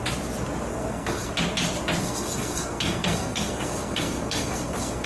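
A run of light, sharp taps and clicks at irregular intervals, about a dozen, over a steady low room hum.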